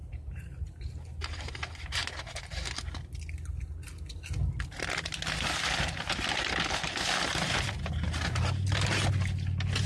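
Paper fast-food packaging crinkling and rustling as it is handled, in irregular spells that grow louder about halfway through.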